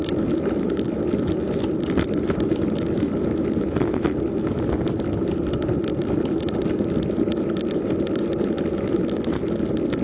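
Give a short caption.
Steady rushing road noise from a road bike climbing slowly: tyres rolling on coarse asphalt mixed with wind on the bike-mounted camera's microphone, muffled and without breaks.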